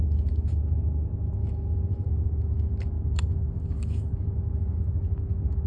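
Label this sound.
rumble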